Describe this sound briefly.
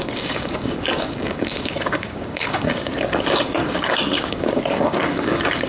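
A person eating close to the microphone: crisp bites and crunching into sauce-glazed Korean fried chicken, with chewing in between.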